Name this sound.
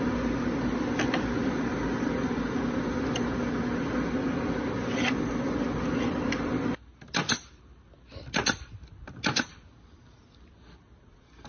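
nail gun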